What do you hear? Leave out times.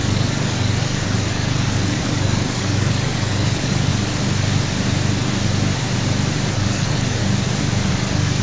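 Steady rushing hiss of water and air from a paper-pulp water filtration setup, a metal pipe and ribbed hose working in a tank of grey slurry, with a low machine hum underneath.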